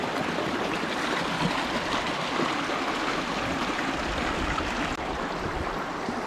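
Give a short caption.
Shallow creek water babbling over rocks, a steady rushing hiss with no let-up.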